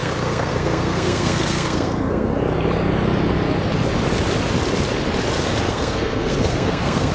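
A motorbike riding through a flooded street. Water washes and splashes around the wheels and wind rushes over the microphone, under a low engine hum that is stronger in the first few seconds.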